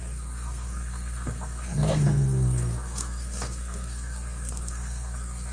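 Steel lock picks being taken from a rubber pick mat and handled, giving a few faint light clicks over a steady low hum.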